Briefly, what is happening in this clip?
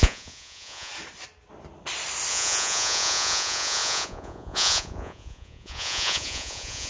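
Oxy-acetylene cutting torch hissing steadily as it cuts along a welded seam between steel tube and plate.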